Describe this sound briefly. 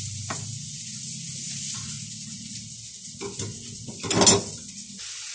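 Kitchen knife sawing through a whole fish's skin and flesh on a plastic cutting board, a steady scraping noise.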